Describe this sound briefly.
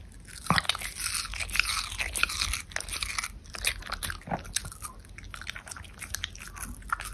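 A Shih Tzu crunching and chewing thin slices of watermelon with the rind on, a quick irregular run of crisp, wet crunches and bites.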